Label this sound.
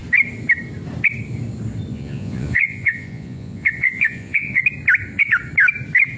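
bulbul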